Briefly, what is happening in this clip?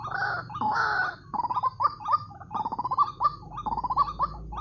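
White-breasted waterhen (ruak-ruak) calling.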